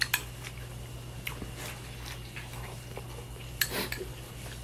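Metal spoon clinking and scraping against a clear bowl while eating, a few short sharp clicks with the loudest cluster about four seconds in, over a steady low hum.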